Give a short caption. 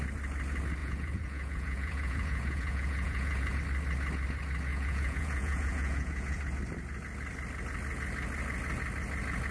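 The 6.5L turbo diesel V8 of a 1994 GMC Sierra 3500 bucket truck running steadily, driving the hydraulics that raise the Versalift insulated boom.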